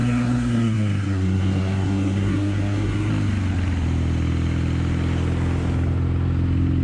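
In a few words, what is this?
motorcycle engine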